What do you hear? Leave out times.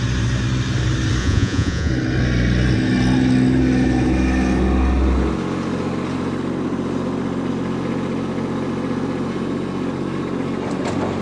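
Kubota B2601 compact tractor's three-cylinder diesel engine running steadily as the front-end loader scrapes and pushes dirt.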